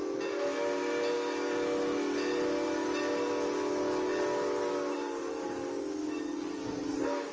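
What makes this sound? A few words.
steam locomotive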